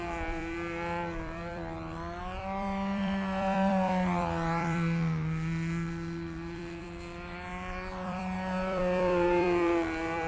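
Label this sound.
model airplane engine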